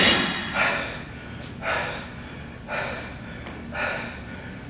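Heavy breathing from a lifter recovering between power snatches: a hard breath about once a second. At the start, the clatter of the barbell just dropped on the wooden floor dies away.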